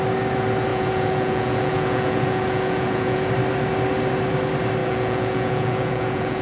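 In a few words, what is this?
hum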